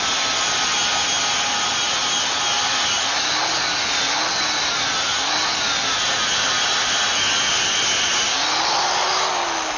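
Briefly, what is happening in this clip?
Electric angle grinder with a 36-grit flap disc grinding steel tubing.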